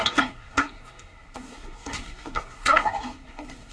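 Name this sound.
screwdriver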